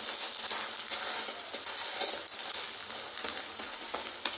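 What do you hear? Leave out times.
Egg omelette sizzling and crackling in a hot non-stick frying pan, with a few scrapes and taps of a spatula against the pan as the omelette is lifted and folded.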